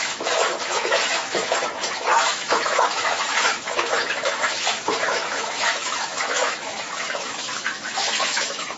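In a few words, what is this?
wet cloth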